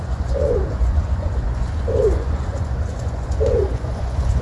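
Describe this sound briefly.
Domestic pigeons cooing.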